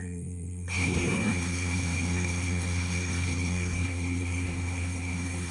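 A lighter clicks, and about a second in the portable butane camping stove's burner catches suddenly, then burns with a steady gas hiss and a thin high whistle.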